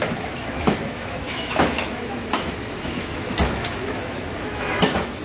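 Kitchen clatter at a paratha counter: sharp knocks and slaps at uneven intervals of about a second from cooks working dough and utensils, over a steady din of voices and cooking noise.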